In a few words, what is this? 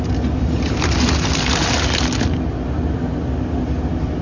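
plastic bag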